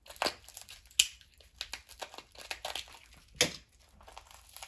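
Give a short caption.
Packing wrap being crinkled and torn by hand while unwrapping a small item: irregular crackles and rustles, with a few louder sharp rips.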